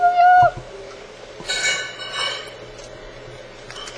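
A boy's voice holds one sung note for under a second, then faint crinkling and small clicks as an opened foil Pokémon booster pack is handled.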